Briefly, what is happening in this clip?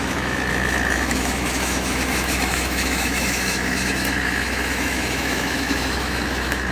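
Model Class 66 diesel locomotive running round the layout hauling a train.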